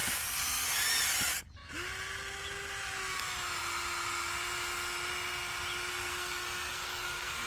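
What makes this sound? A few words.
RC excavator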